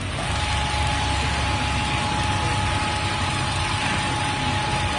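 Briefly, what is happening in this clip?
Automatic template sewing machine stitching a seam.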